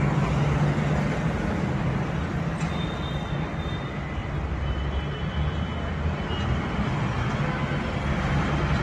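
Steady low hum with a hiss over it inside a Hyundai Xcent's cabin, typical of the car idling while parked.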